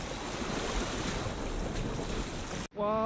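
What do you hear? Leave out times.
Wind blowing across the microphone over sea waves washing against rocks.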